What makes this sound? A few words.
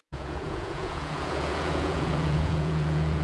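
boat engine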